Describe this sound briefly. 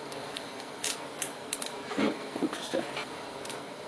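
Metal rake pick scraping in and out of a six-pin solid brass padlock's keyway against a tension wrench, setting the pin tumblers.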